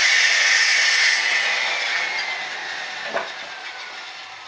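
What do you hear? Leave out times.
Handheld electric circular saw started and cutting into a log, its motor whine dipping and recovering as the blade loads.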